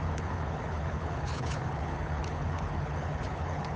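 Pliers clicking against the rim of a 5-gallon resin pail as the tear tabs of its lid are pried open: a few sharp, irregular clicks. A steady low drone runs underneath.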